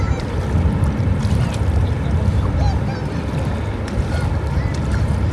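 Outdoor seaside ambience: a steady low rumble of wind buffeting the microphone and water at the shore, with a couple of faint high chirps.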